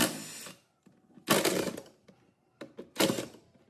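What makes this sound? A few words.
power tool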